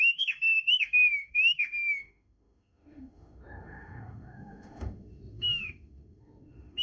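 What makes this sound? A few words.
songbird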